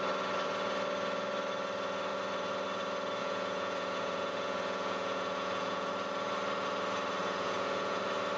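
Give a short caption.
Servo weld shaver's milling head running steadily as it mills the weld reinforcement off a spiral-welded pipe: an even mechanical drone made of several steady tones.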